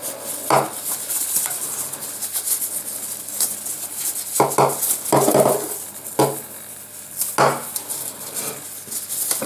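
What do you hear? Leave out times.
Gloved hands handling and unwrapping crab cart bait over a glass chopping board: faint rustling and handling noise, broken by a handful of sharp taps and knocks as pieces are set down.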